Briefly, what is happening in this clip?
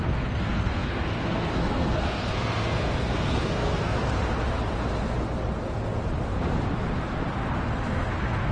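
2018 Nitro Z20 bass boat underway through choppy water: the outboard motor runs steadily under a constant rush of water and wind buffeting the microphone.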